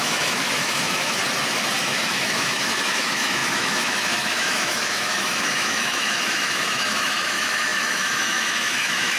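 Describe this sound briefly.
Model railway train running on the track: the locomotive's small electric motor whirring and the wagons rolling over the rails.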